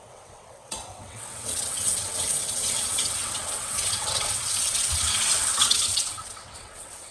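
Kitchen tap turned on with a click about a second in, water running into the sink for about five seconds, then stopping.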